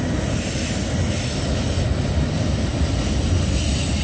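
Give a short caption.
Freight train cars rolling past with a steady rumble and wheel squeal.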